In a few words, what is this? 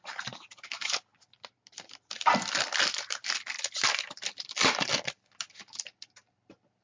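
foil wrapper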